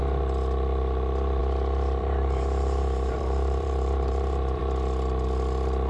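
Boat's outboard motor running steadily at trolling speed, a constant even drone that does not change.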